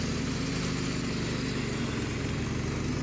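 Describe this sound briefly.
Scotts riding lawn tractor's engine running steadily under mowing load, without missing or bogging, after its carburetor cleaning, oil change, new spark plug and air filter.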